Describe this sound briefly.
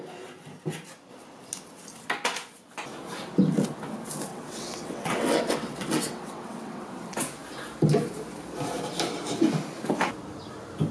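Steel end-cutting pincers pulling old nails out of wood: a few sharp clicks as the jaws bite on the nail heads.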